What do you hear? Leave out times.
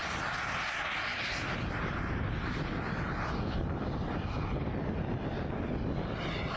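Radio-controlled model aircraft engine and propeller running at takeoff power during the takeoff roll and climb-out.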